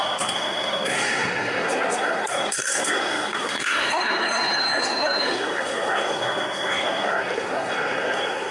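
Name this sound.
scoring machine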